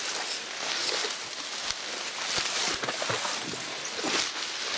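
Tall marsh grass swishing and rustling against the camera and clothing as someone pushes through it on foot, with a few dull thumps.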